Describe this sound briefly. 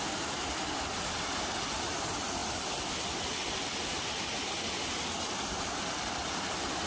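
Waterfall pouring over a layered rock ledge into a pool: a steady, even rush of falling water.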